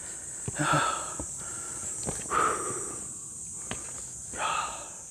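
Heavy breathing of a hiker climbing a steep trail, three loud breaths about two seconds apart, with a few light footstep taps on rock, over a steady high-pitched insect buzz.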